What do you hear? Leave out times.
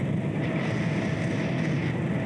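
Boeing 777-300ER's GE90 engines running at takeoff thrust during the initial climb, heard inside the cabin over the wing: a steady low rumble with a faint steady whine.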